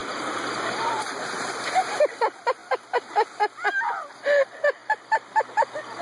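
Ice water dumped from buckets splashing down over a person standing in a creek. About two seconds in, a woman breaks into a rapid run of short cries from the cold, about four a second.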